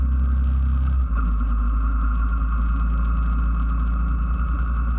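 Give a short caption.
Yamaha Drag Star's V-twin engine running as the motorcycle rides along, a steady loud sound.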